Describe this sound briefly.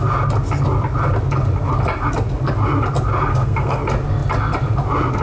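Cricut Maker cutting machine at work: a faint motor hum from the moving carriage with a steady run of small ticks.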